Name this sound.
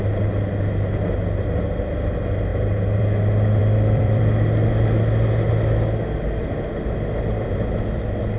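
car engine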